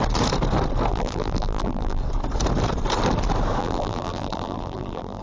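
A car crashing off the road, heard from inside: a loud, continuous jumble of knocks, bangs and rattles as it bounces over rough ground, easing off about three and a half seconds in.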